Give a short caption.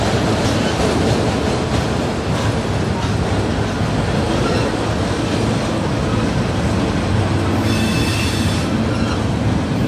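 Freight train cars rolling slowly over a grade crossing.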